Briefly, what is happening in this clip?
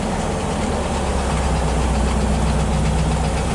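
1974 VW Thing's air-cooled 1.6-litre flat-four engine running at low revs as the car is backed up in reverse.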